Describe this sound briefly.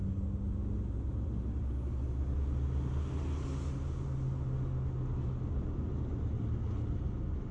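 Toyota MR2's turbocharged 3S-GTE engine running under way, heard from inside the cabin with road noise, its pitch rising and falling.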